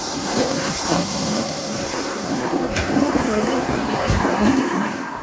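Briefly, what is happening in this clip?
A two-car Tatra T6A5 tram set passes close by: a rising rumble of steel wheels on rails, with knocks over the rail joints and points.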